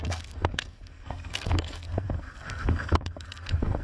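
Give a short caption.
An 81-litre wave windsurf board planing fast over chop: water rushing and spraying off the hull under a low rumble of wind buffeting the microphone.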